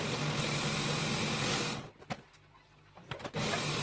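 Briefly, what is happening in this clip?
Electric food processor chopping fresh mint leaves.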